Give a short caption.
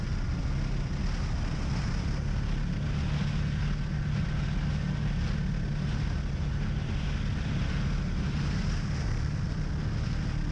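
Honda VFR800's V4 engine running steadily at road speed under heavy wind rush on the microphone.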